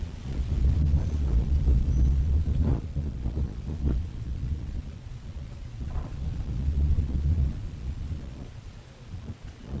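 Wind buffeting the microphone: a low rumble that swells twice, first about a second in and again around six seconds, then dies down near the end.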